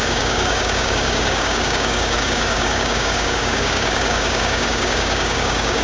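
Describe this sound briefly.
2015 Ford F-150 engine idling steadily, running again after a crank-no-start caused by a loose fuse-panel terminal.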